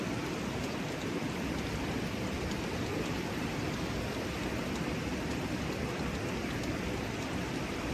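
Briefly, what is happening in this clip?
Steady rushing of a small waterfall and stream of water running over rocks.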